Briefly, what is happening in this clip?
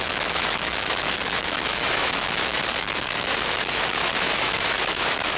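Steady wind rush on the microphone of a motorcycle cruising at road speed, the engine and tyre noise buried under it with no clear pitch change.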